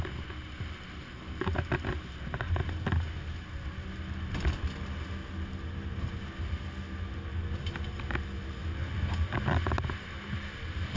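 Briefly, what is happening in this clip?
Motorboat running under way: a steady low engine hum over the rush of water along the hull.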